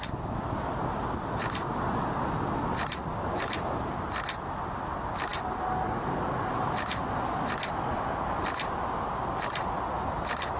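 Steady rumble of a jet airliner's engines as it lands, with about a dozen sharp clicks, roughly one a second at uneven spacing, like camera shutters firing.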